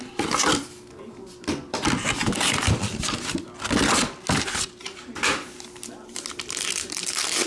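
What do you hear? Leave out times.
Foil trading-card pack wrappers crinkling and tearing as packs are pulled from a cardboard hobby box and handled, in a rapid, irregular crackle.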